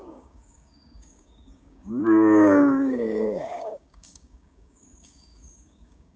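A loud, drawn-out howling cry lasting about two seconds, bending in pitch as it ends, preceded by a short falling yelp near the start. Faint high chirps sound in the background.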